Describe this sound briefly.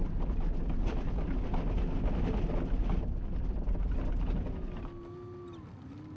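Inside the cab of a Bucher Duro expedition truck driving on washboard gravel: heavy rumbling with rattling clatter.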